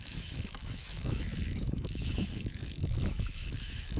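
Fishing kayak's pedal drive being pedalled, a mechanical churning and creaking that pulses about once a second over low rumble of water and hull movement.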